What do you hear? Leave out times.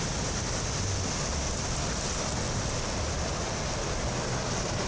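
Sea surf washing over and around rocks at the shoreline, a steady wash of noise, with an uneven low rumble of wind on the microphone.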